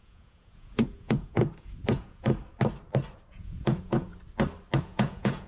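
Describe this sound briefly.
Claw hammer driving nails through sheet metal into a wooden stair post.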